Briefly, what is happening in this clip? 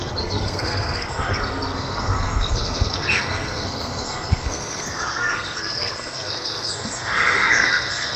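Songbirds chirping and singing in short high trills throughout, over the steady rush of flowing river water.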